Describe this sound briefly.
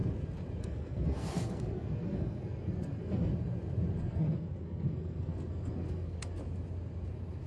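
Running noise heard inside the passenger cabin of a JR Central 383 series limited express electric train: a steady low rumble.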